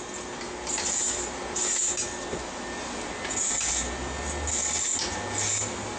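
Corded electric hair clippers running with a steady motor hum, cut through the hair on top in about eight short passes, each a brief crisp cutting sound.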